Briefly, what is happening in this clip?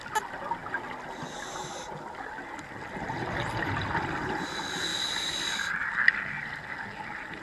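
Underwater recording of scuba divers breathing through regulators.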